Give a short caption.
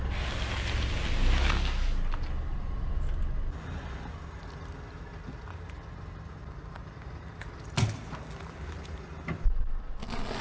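A car tyre rolling slowly over objects and crushing them in turn: crunching and cracking.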